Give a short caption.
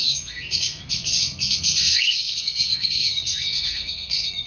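A flock of small aviary parrots, lovebirds loudest among them, chirping and chattering over one another.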